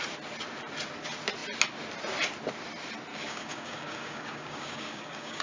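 Metal circular knitting needles clicking lightly and yarn rubbing over them as stitches are worked, a few soft scattered ticks over a faint hiss.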